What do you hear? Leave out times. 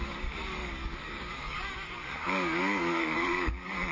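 Motocross bike engine revving hard, its pitch climbing again and again as it accelerates and shifts through the gears.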